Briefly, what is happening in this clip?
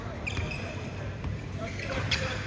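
Game sounds of a basketball court in a gym: a basketball bouncing on the hardwood floor.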